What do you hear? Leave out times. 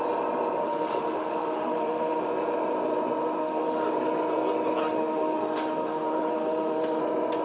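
Motorized projection screen rolling up.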